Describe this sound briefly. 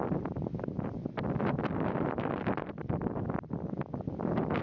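Wind gusting across the camera's microphone.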